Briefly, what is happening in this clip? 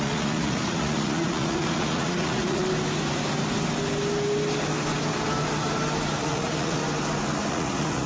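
Bridge-type CNC vertical surface grinding machine grinding a large ring workpiece.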